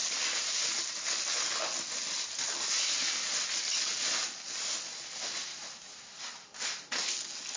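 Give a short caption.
Plastic bubble-wrap packaging crinkling and rustling as it is handled and pulled off a boxed wall clock, with a few sharper clicks and knocks.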